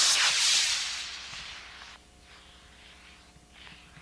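A 40-inch model rocket's motor igniting and launching: a sudden, very loud hissing rush that fades over about two seconds as the rocket climbs away, then drops off abruptly.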